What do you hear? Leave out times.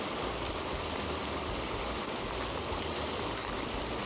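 Mountain river rushing steadily over a small cascade and rocky shallows. A few sharp clicks stand out, from a clear plastic lure box being handled.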